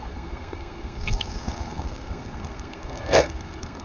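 Mostly quiet, then about three seconds in one short, loud, wet mouth sound as a milk-soaked Maltesers chocolate ball is taken off a spoon into the mouth.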